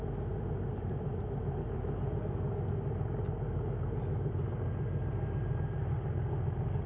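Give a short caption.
Diesel locomotive engines heard out of sight.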